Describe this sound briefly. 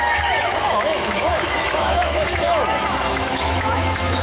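Basketball game on a gym's hardwood court: a ball dribbling and bouncing on the floor, mixed with players and spectators calling out, in an echoing hall.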